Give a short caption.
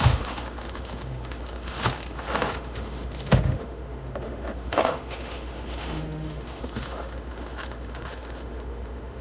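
An onion being handled and worked on a kitchen counter: scattered knocks and taps with rubbing and scraping in between, over a faint steady low hum.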